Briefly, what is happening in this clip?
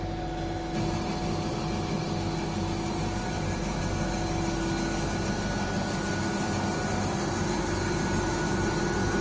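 Plastic sheet extrusion line machinery running: a loud, steady mechanical drone with a few steady whining tones.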